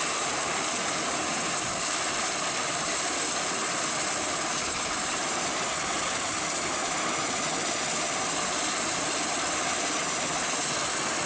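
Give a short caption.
Sikorsky H-60 Seahawk-type naval helicopter's turbine engines and main rotor running steadily as it sets down on a ship's flight deck and stays on deck with rotors turning. A constant turbine whine over the rotor noise, with no change in level.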